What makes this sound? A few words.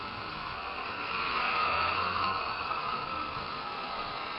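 motorcycle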